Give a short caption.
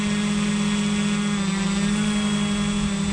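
Electric motors and propellers of a remote-controlled camera drone, heard from the camera it carries: a steady buzzing whine whose pitch wavers and shifts several times as it manoeuvres.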